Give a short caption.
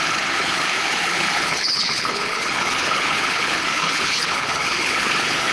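Onboard sound of an indoor rental go-kart driven at speed, its Honda GX200 single-cylinder four-stroke engines running steadily. A few brief high tyre squeals break through as it takes corners.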